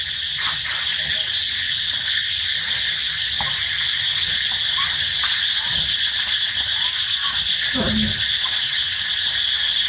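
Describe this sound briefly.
Steady, high-pitched insect chorus, with a few faint clicks and knocks here and there.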